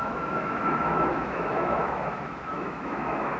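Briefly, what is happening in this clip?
Airliner passing overhead.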